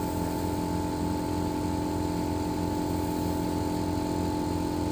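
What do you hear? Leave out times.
Truck-mounted crane's engine running steadily at idle, a constant hum with a fast low pulse.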